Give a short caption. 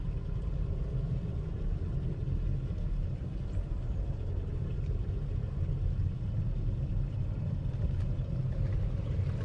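Wind buffeting the microphone on an open boat deck: a steady low rumble.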